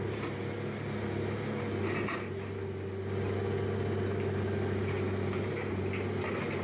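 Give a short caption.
Diesel engine of a tracked excavator fitted with an orange-peel grapple running under load, its loudness swelling and easing as it works. Now and then metal crunches and clanks as the grapple tears apart and drops pieces of a truck body and chassis.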